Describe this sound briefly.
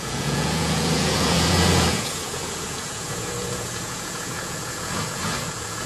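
Toyota Land Cruiser 80-series straight-six engine revving hard in repeated bursts as its 37-inch mud tyres spin in deep mud, trying to drive out.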